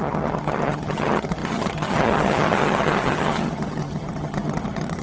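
Rocket engine roar with a sharp crackle from the Super Heavy booster's 33 Raptor engines climbing after liftoff. It swells about one and a half seconds in and eases after about four.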